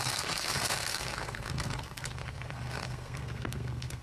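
Plastic bag crinkling and crackling around a piece of bread as a cat bites and tugs at it, loudest in the first two seconds, with one sharp click a little over three and a half seconds in.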